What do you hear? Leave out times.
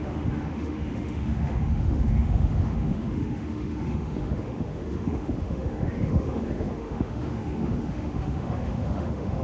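Wind buffeting the phone's microphone in gusts, over a steady low hum and city traffic.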